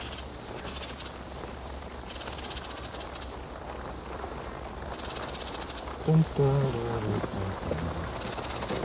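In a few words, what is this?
insects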